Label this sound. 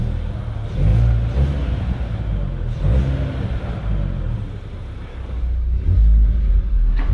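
car engine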